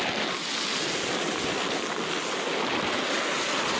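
Shelled corn pouring out of a bag onto leaf litter: a steady rushing hiss of falling kernels that starts suddenly.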